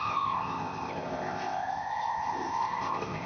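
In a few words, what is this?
screaming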